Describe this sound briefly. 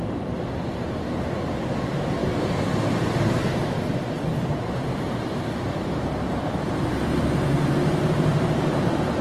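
Steady low outdoor rumble that swells and eases a few times, with no distinct events standing out.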